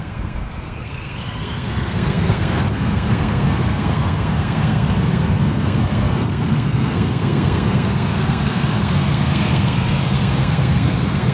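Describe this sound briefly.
Boeing 757's jet engines spooling up.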